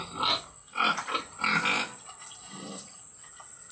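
A pig grunting several times in short bursts, most of them in the first two seconds and a fainter one about three seconds in.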